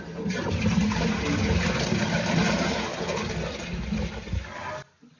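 A toilet flushing while lifted just off its floor flange: flush water gushes out of the outlet horn into the drain pipe, which cannot take it, so the water backs up and overflows. The rushing starts about half a second in and cuts off abruptly about five seconds in.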